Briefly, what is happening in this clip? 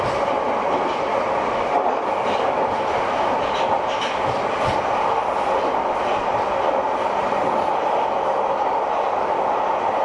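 London Underground 1973 Stock train heard from inside the car while running at speed through a tube tunnel: a steady traction-motor whine over a rumble, with scattered clicks of the wheels over rail joints.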